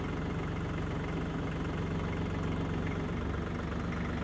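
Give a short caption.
Branson 2515 compact tractor's three-cylinder diesel engine running steadily while the front loader holds up and moves a rotary cutter.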